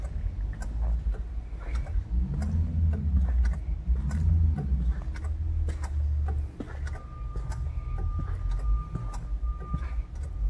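Ticking of the Chrysler 300's turn-signal flasher as its lights blink in a Tazer light-show mode, over a low rumble. A thin steady tone joins about seven seconds in.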